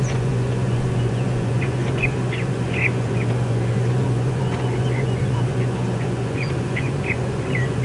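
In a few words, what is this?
ambience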